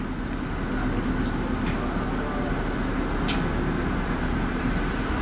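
Bombardier R142 subway train approaching on the tracks: a steady low rumble of the train on the rails that slowly builds, with a few brief sharp clicks.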